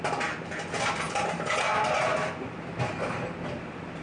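A flurry of clattering and knocking, densest and loudest about two seconds in, then thinning out to a few scattered knocks.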